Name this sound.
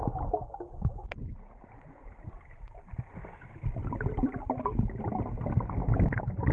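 water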